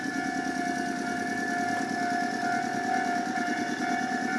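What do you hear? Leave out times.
A four-car Iyo Railway electric train arrives, wheels clacking over the rail joints.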